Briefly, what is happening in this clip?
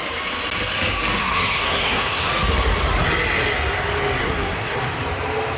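Tri-ang Blue Pullman model train running on the layout.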